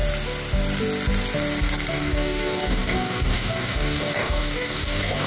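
Sliced onions, green chillies, ginger and garlic sizzling steadily in hot coconut oil in an aluminium pressure cooker, stirred with a steel spoon as they are sautéed toward brown.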